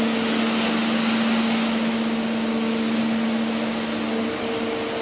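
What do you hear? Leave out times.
Steady machinery hum in a ship's cargo hold.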